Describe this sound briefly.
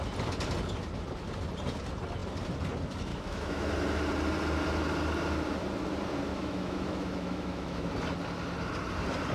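Bus diesel engine running under way, with road and body noise.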